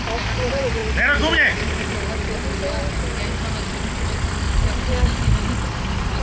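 A loud shouted command to a working dog, two quick syllables about a second in, over a steady low rumble of wind on the microphone.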